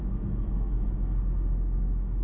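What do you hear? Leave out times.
Car driving on a road, heard from inside the cabin: a steady rumble of tyres and engine.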